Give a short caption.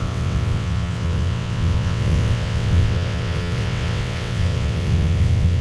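Low, steady rumble that grows gradually louder.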